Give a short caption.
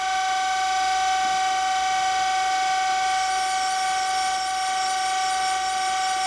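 Surface grinder running with a steady high whine while its wheel grinds the diameter of a steel edge finder turned in a Harig Grind-all spin fixture.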